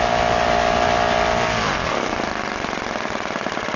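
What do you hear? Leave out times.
OS FS-120 Surpass single-cylinder four-stroke glow engine turning a 15x8 propeller, running with a rapid popping exhaust.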